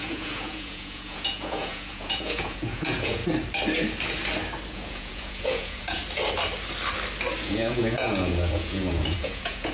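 A metal spatula stirs and scrapes food frying in an open aluminium pressure cooker on a gas stove. There is a steady sizzle under frequent clinks and knocks of the spatula against the pot.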